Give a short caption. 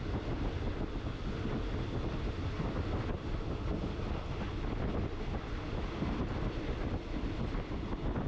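Steady rumble and rush of a moving passenger train, with wind blowing across the microphone.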